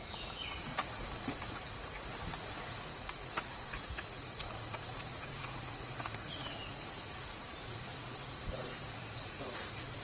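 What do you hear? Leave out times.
Steady, unbroken high-pitched drone of insects in the forest.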